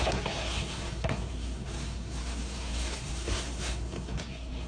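Plastic bag rustling and crinkling as it is handled over a baking tray, with a few sharp clicks about a second in and near the end.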